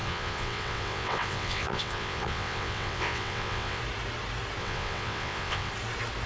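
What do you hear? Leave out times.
Small objects handled on a wooden workbench during a fishing-reel service: a few sharp light clicks and knocks.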